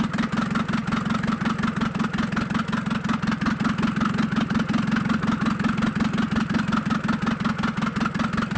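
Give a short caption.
Mitsubishi Pajero's 4M40 2.8-litre four-cylinder turbodiesel idling steadily, with a rapid, even diesel knock.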